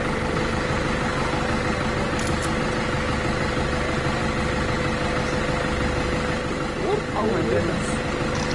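Vehicle engine idling with a steady hum and a constant tone, with faint voices briefly about seven seconds in.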